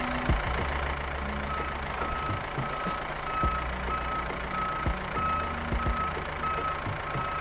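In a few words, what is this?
reversing alarm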